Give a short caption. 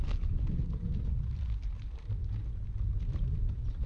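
Wind buffeting the microphone of a camera moving along the road with a bicycle, a loud, steady low rumble.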